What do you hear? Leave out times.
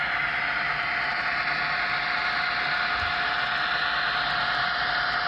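N scale model freight train running by: a steady, tinny hiss from the sound-equipped diesel locomotive's small onboard speaker and the wheels rolling on the track, with a faint steady hum underneath.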